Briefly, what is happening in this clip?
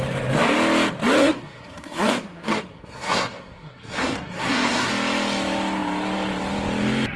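Mopar Muscle monster truck's engine revving hard in about five quick rising bursts as the truck drives over junk cars.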